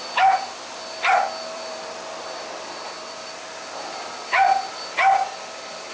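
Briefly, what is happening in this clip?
West Highland White Terrier barking at a vacuum cleaner: about thirty sharp, high-pitched yaps in quick twos and threes with short pauses between. The vacuum cleaner runs steadily underneath.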